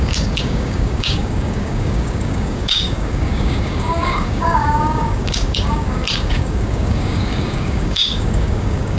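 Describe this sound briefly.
Sharp, irregular clicks and taps of the KJW KC-02 trigger mechanism being handled and reassembled by hand: small parts of the trigger housing knocking and snapping into place, a dozen or so separate clicks with pauses between.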